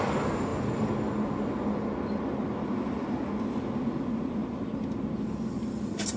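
Steady road and engine noise inside a slowly moving car. A run of sharp beats starts near the end.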